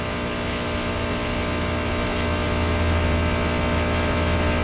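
Steady electrical hum, mains-type, with many evenly spaced overtones and a faint hiss, growing slowly a little louder.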